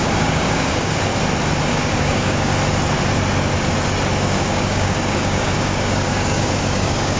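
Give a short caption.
Piper PA-28-181's four-cylinder Lycoming engine and propeller droning steadily as heard inside the cabin in flight, over a steady hiss.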